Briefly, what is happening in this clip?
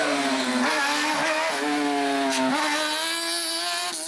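Single-seater formula race car engines revving high and dropping again over and over, accelerating and braking hard between slalom gates.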